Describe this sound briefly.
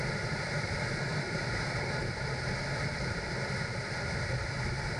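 Motorcycle engine running steadily at cruising speed, mixed with wind and road noise as heard from the rider's position on the moving bike.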